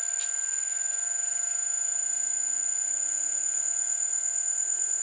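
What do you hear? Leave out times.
Five-horsepower three-phase electric motor starting on an inverter (VFD). A steady high-pitched whine switches on at once.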